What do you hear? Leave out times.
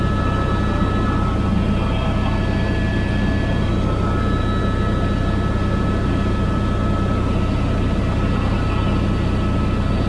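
Cabin noise of a small aircraft in flight: a steady engine drone with constant high whining tones over it.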